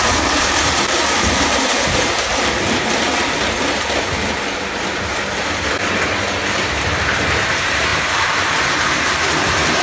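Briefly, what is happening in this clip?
Prewar Lionel O gauge toy train running on three-rail tinplate track.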